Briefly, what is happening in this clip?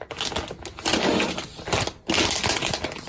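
Foil-lined coffee bag crinkling and rustling as it is handled and opened.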